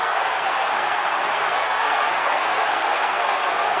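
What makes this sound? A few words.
crowd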